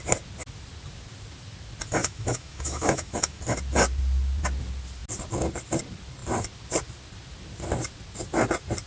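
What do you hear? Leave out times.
A pointed steel dip-pen nib scratching across paper in quick strokes and clusters with short pauses, as cursive calligraphy letters are written.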